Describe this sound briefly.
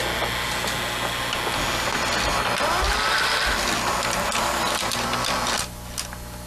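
Mechanism of a Hitachi-built RCA VPT630HF VCR unloading the tape after stop is pressed.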